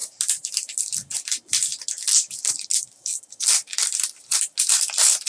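Foil trading-card pack crinkling and being torn open, a dense run of sharp crackles.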